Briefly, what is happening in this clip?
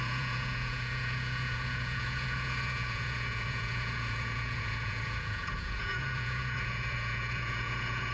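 Honda Transalp 650's V-twin engine running steadily while the motorcycle is ridden along the road. Its pitch drops and picks up again a few times with changes of speed, over a constant rush of road and wind noise.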